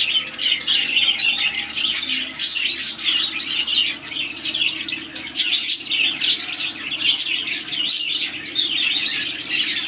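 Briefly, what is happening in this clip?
A flock of caged budgerigars chattering without a break: many quick, overlapping chirps and warbles.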